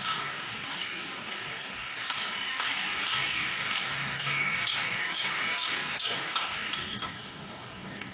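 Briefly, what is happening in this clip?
Metal spoon scraping and tapping on a metal plate while gathering up the last grains of rice.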